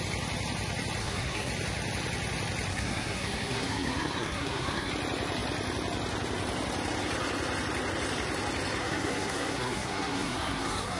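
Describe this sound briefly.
Stationary diesel engine driving a peanut-shell grinding machine, both running steadily and loudly while dried peanut shells are fed in and ground to dust.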